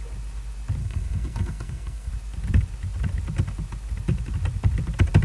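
Typing on a computer keyboard: a run of irregular key clicks starting about half a second in, over a steady low hum.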